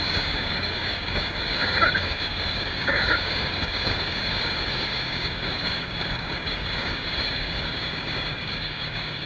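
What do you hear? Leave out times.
Wind rush over a helmet microphone and the Honda Grom's small single-cylinder engine while riding.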